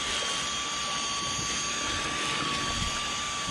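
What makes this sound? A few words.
drill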